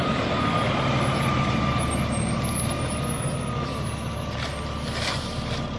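Rear-loader garbage truck running at the curb: a steady engine rumble with a continuous high whine over it, and a few short clanks about four and a half seconds in.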